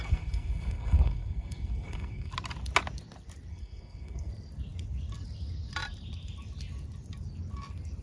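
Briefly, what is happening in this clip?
Scattered light clinks and knocks of metal kebab skewers being handled over a charcoal grill.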